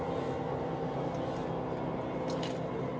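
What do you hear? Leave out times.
Helicopter engine running, a steady drone made of several steady tones, unchanging in level.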